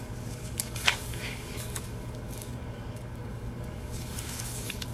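Hands handling a paper planner and sticker sheets: a few light taps and soft paper rustles, the clearest tap about a second in, over a steady low hum.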